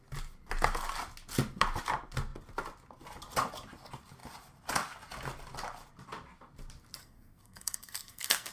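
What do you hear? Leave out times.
A cardboard hobby box of Upper Deck hockey cards being torn open by hand, with the wrapped packs crinkling as they are pulled out and stacked, in irregular bursts of tearing and rustling with a few soft thumps.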